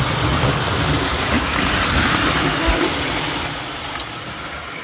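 Hornby model steam locomotive and its coaches running along the track, a steady whirring noise that fades as the train moves away.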